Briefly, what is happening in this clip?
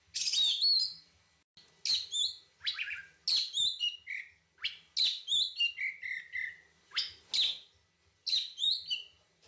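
Caged oriental magpie-robin singing loudly.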